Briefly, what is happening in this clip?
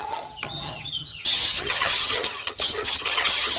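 Cheap airless paint sprayer in use.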